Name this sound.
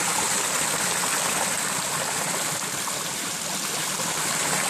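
stream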